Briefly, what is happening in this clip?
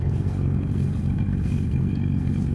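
A 1965 Ford Falcon's original inline six-cylinder engine idling steadily through its exhaust, running smoothly on a freshly rebuilt Autolite one-barrel carburetor.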